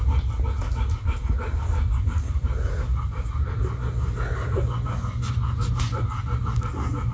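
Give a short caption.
Litter of newborn golden retriever puppies nursing, making a faint, fast, rhythmic suckling-and-breathing sound with scattered small clicks.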